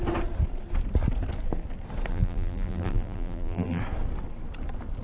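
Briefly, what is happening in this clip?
Cube Stereo full-suspension mountain bike riding fast down a dirt singletrack: heavy wind buffeting on the microphone over the tyres' rumble, with frequent clatters and knocks as the bike runs over roots and bumps, and a few brief squeaks.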